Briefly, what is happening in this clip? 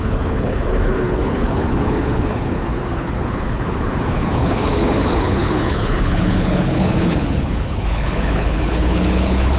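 Intersection traffic: a diesel semi-truck hauling a dry van trailer turns close past with its engine running loud and low, among passing cars and pickups. The engine pitch steps up and down as the rig pulls through.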